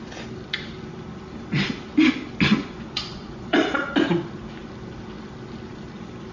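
A woman coughing in a short run of five or six sharp coughs and huffs, starting about a second in, just after tasting a hot spoonful of food.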